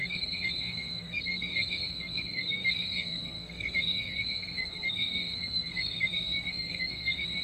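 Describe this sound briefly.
A dense chorus of tree frogs: many short, high calls overlapping without a break at two pitches, with a faint steady low hum underneath.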